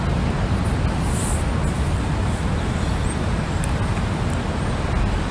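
Wind blowing across an open canal path and over the microphone: a steady rushing noise with a heavy low rumble of buffeting.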